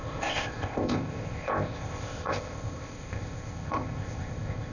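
Wooden spatula stirring chicken curry in an aluminium pot, knocking against the pot's side several times, over faint sizzling of the masala cooking.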